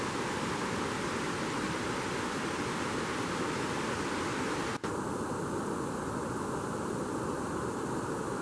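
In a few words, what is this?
river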